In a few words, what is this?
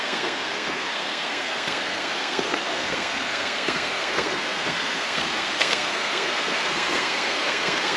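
waterfall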